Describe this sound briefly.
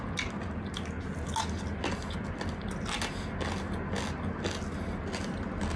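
A person chewing and biting crispy breaded fried chicken with rice, with many short crunches and wet chewing clicks scattered throughout over a steady low hum.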